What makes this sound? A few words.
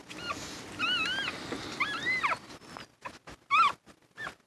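puppy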